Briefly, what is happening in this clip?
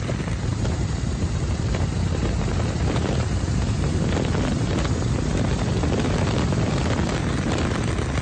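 Steady wind rush and engine drone from a Waco UPF-7 biplane in cruise flight, its Continental W-670 seven-cylinder radial engine and propeller running under the slipstream buffeting the microphone.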